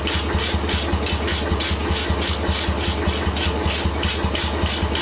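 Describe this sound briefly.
A workshop machine running steadily.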